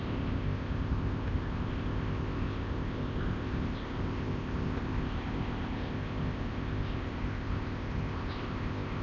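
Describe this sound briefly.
Road traffic noise.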